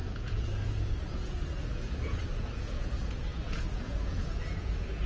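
Outdoor street and market ambience: a steady low rumble with faint, indistinct voices of people nearby.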